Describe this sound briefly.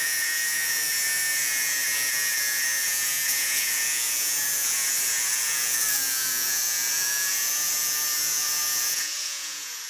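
Angle grinder with a cutoff wheel cutting stainless steel woven wire mesh grate.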